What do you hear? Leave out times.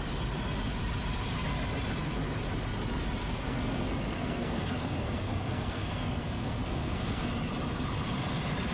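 Union Pacific freight cars passing close at speed: loud, steady rolling and rattling of steel wheels on the rails with a thin steady whine.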